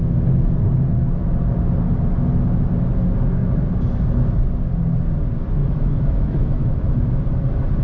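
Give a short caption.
Citroën DS4's 1.6-litre turbo petrol engine under hard acceleration, heard from inside the car over steady road and tyre rumble.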